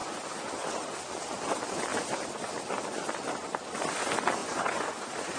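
Wind noise buffeting the microphone at descending speed: a rushing noise that swells and eases in gusts, with no engine note.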